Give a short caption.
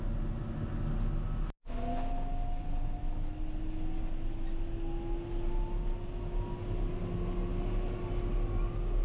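Farm machinery engine running.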